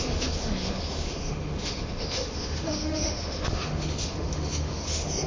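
Domestic birds in a courtyard: short high chick peeps and low pigeon coos over a steady low hum, with one sharp click about two-thirds of the way through.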